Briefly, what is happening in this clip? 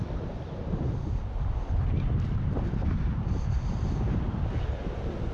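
Wind buffeting the microphone: a low rumble that rises and falls in gusts.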